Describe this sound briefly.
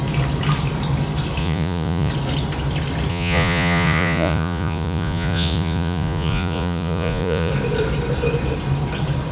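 Pan of rice-wash broth heating toward the boil on a stove burner, giving a steady hissing, bubbling water sound with scattered small ticks.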